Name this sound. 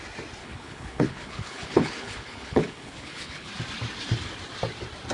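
footsteps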